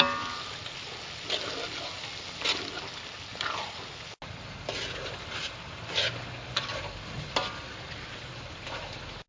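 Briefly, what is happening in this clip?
Chili and garlic paste frying in oil in a metal wok, sizzling steadily, while a metal spatula scrapes and stirs it around the pan. There are a few sharp clinks of the spatula against the wok.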